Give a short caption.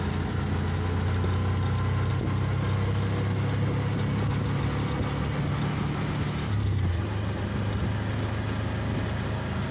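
Auto-rickshaw (tuk-tuk) engine running steadily while riding inside the open cab, with road and wind noise.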